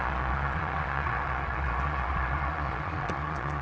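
Steady low rumble and hiss of background noise, with a few faint small clicks a little over three seconds in.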